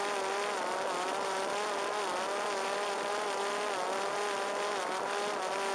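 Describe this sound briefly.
Parrot Disco fixed-wing drone's electric propeller motor running steadily in flight, a whine whose pitch wavers slightly up and down, over a steady hiss.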